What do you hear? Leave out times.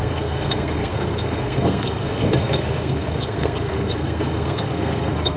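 Car engine idling, heard from inside the cabin as a steady low hum.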